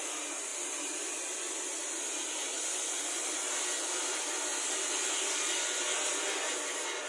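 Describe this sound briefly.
One-bagger mortar mixer driven by a 7.5 hp single-phase electric motor, running with a steady mechanical whir of its motor, belt drive and turning paddles.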